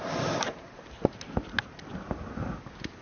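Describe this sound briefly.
Laptop packaging being handled.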